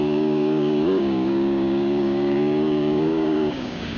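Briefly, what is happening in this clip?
Yamaha dirt bike engine ridden hard off-road, its pitch repeatedly rising and falling with throttle and gear changes.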